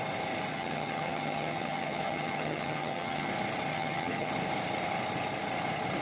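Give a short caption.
Epilog laser cutter running a vector cut through a wooden sheet: a steady mechanical whir with a constant high whine throughout.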